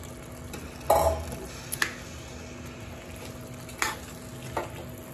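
A steel ladle stirring boiled kidney beans and potato into thick masala in a metal kadai. About five scrapes and knocks against the pan, the loudest about a second in, over a steady low sizzle.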